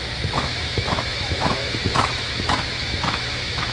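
Hoofbeats of a horse walking on arena dirt, about two a second, over a steady low hum.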